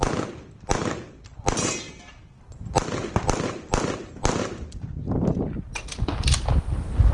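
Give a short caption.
Rapid pistol fire on a practical shooting course: dozens of shots, mostly in quick pairs, in bursts separated by brief pauses as the shooter moves between positions. Now and then a struck steel target rings with a short metallic ding.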